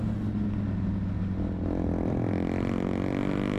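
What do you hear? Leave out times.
Suzuki Hayabusa's inline-four engine, running through a Brocks full-system exhaust, pulling under throttle.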